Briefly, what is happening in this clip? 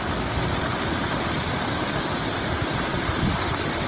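Public fountain's water jets splashing steadily into the basin, an even hiss.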